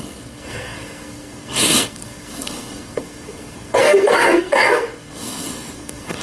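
A man coughs once, a short sharp cough about one and a half seconds in; a little later comes a louder second or so of short noisy bursts.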